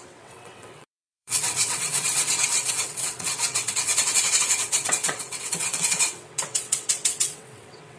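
Wire balloon whisk scraping against a stainless steel mesh sieve, working flour through it. The scraping comes in fast, rhythmic strokes starting about a second in, and ends in a run of separate strokes near the end.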